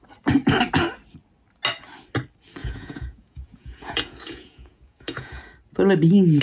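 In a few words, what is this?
burp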